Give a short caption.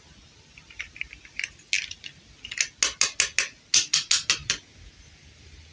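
Small plastic dolls and their stiff plastic dresses being handled by hand, giving quick runs of sharp clicking and crackling in three spells, with quieter handling between.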